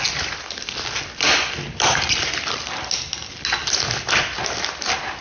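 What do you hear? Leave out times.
Hands squishing, stretching and poking slime, giving irregular crackles and pops that come in bunches with short pauses between.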